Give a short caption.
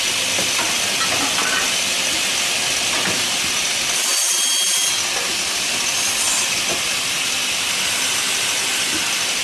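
Automatic double-end cutting and drilling machine running loud and steady on wooden rails.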